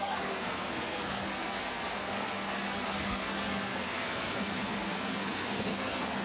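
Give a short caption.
Steady rumbling din of model trains running on a large layout, with a low hum that comes and goes.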